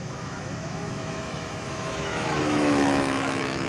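Radio-controlled model Yak-54 aerobatic plane passing overhead, its propeller motor's pitch rising in level and then dropping as it flies by, loudest about three seconds in.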